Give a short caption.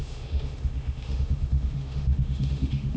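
Muffled running water, heard as a low, uneven rumble with faint drips.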